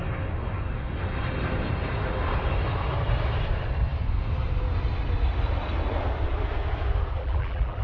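Boeing 777 airliner's twin jet engines running on landing approach and touchdown: a steady, loud deep rumble with a rushing hiss over it.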